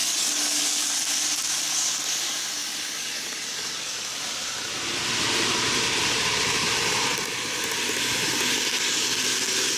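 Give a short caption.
N gauge model Keihan electric trains running on TOMIX superelevated track: a steady hiss of wheels rolling on the rails with a faint motor hum.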